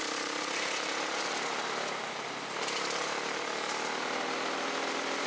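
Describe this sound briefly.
Onboard sound of a vehicle driving a paved forest road: the engine note rises and falls with speed over steady wind and road noise.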